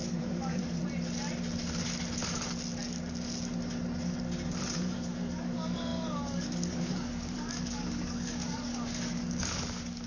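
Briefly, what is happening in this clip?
Bus diesel engine and drivetrain heard from inside the passenger saloon while driving, a steady drone whose pitch shifts with road speed and gear.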